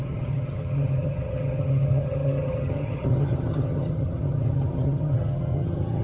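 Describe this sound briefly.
Tractor engine heard from inside the cab, running steadily under load while towing a John Deere 2680H high-speed disk through pasture sod.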